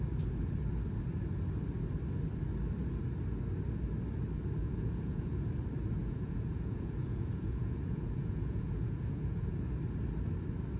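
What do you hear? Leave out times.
Steady low rumble of airflow and engine noise heard inside the cabin of an Airbus A220-100 in flight before landing.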